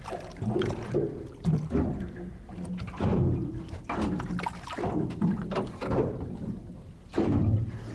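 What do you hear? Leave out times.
Small waves lapping and slapping against the side of a boat in irregular splashes.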